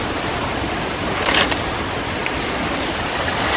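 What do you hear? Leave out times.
Garden scissors snipping flower stems.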